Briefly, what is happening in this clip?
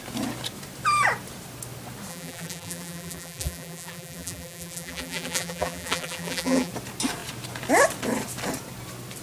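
Dachshund puppies, just over a month old, whining.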